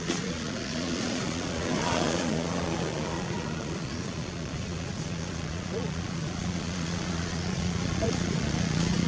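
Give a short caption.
Steady outdoor background noise of distant traffic with indistinct voices of people in the background.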